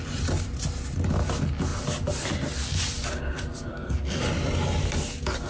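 Kraft cardstock being folded and creased by hand: paper rustling and rubbing, with a few short, sharp crackles as the fold is pressed down.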